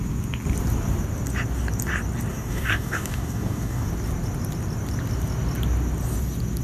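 Domestic cat chewing and tearing at a freshly killed rat. A few short, sharp crunching clicks come between about one and a half and three seconds in, over a steady low background noise.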